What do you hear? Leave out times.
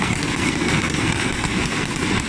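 Ground-launched fireworks and firecrackers going off in a dense, unbroken barrage of crackling and popping.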